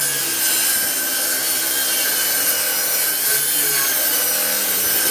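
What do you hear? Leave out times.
Table saw ripping a pallet-wood board to width. A few light knocks.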